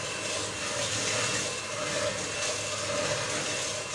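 Electric hand mixer running steadily, its beaters creaming butter and sugar together in a bowl.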